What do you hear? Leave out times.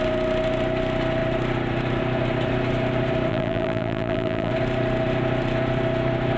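Goggomobil's air-cooled two-stroke twin engine pulling the car along at a steady pace, heard from inside the small cabin with road noise.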